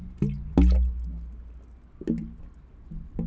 Kulgade, Struer, Danmark - Sounds from a drainage pipe, Struer Harbor
Recorded with rode NT-SF1 Ambisonic Microphone, close up. Øivind Weingaarde
29 September 2022, 11:30